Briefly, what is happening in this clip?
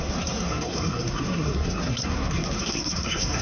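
Engine oil trickling and dripping from the oil filter mounting of a 2AR-FE engine as the filter is taken off during an oil change: a steady trickle with scattered small drips.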